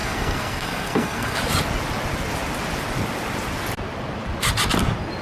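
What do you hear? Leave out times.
Scattered sharp knocks and clatters over a steady hiss.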